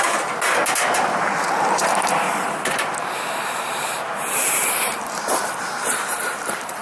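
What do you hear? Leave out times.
Slide-out two-burner stove of a travel trailer's outside kitchen being pulled out of its cabinet and its cover flipped open.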